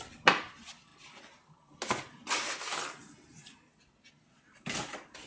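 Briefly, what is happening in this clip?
Sticker sheets and their packaging being handled by hand: paper and plastic rustling and crinkling in a few short bursts.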